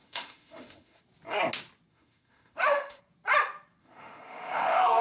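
Boxer dog barking, a handful of short single barks spaced roughly a second apart; near the end it breaks into a long, wavering whining moan.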